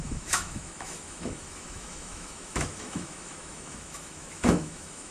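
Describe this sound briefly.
A chef's knife cutting up a raw chicken on a stainless-steel table: a few sharp knocks of the blade and meat against the table.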